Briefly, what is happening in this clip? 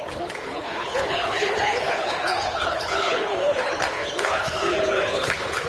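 Basketball game on a wooden gym floor: the ball bouncing and players' shoes knocking on the court, with many voices calling and shouting, echoing in the large hall.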